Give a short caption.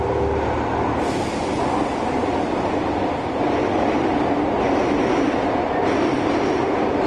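Running noise inside a Fukuoka City Subway 1000N series car, fitted with Hitachi 3-level IGBT-VVVF control, as it travels through a tunnel: a loud, steady roar of wheels and running gear. Faint whining tones come and go over it.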